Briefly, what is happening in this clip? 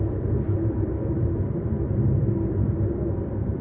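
Steady low rumble of a Calgary CTrain light-rail train running along the track.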